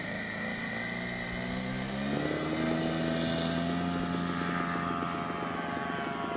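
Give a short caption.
Radio-controlled model Piper J3 Cub's motor and propeller running up for takeoff.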